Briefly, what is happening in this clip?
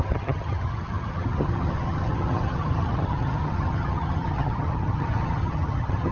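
Car cabin road noise.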